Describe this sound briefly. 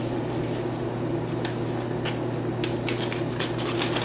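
Paper coffee filter rustling and crinkling in the hands, with many small irregular crackles, as it is separated from the stack and pressed into a drip coffee maker's filter basket. A steady low hum runs underneath.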